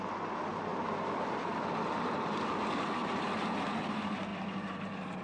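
A car driving up and pulling in to a stop: engine and tyre noise grow louder to a peak about halfway, then ease off as it slows.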